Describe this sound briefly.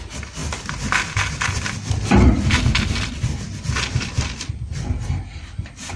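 Newspaper rustling as it is handled in a plastic guinea pig cage base, with irregular knocks and thuds against the plastic.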